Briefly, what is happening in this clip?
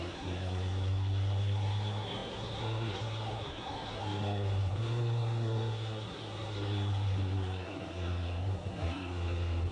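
BMW K1100LT's inline four-cylinder engine running under way, its pitch rising and falling several times as the rider opens and closes the throttle through the curves.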